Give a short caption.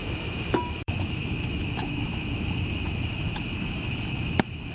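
Steady night chorus of crickets, a continuous high chirring, with a few brief clicks scattered through it.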